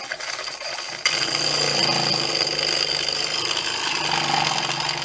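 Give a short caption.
Cheddar Models Pipit single-cylinder oscillating model steam engine running on steam, a fast, even rattling chuff of exhaust beats with steam hiss.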